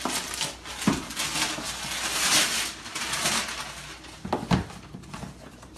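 Gift bag and wrapping paper rustling and crinkling as they are pulled apart and handled, heaviest in the first three seconds, followed by a couple of light knocks.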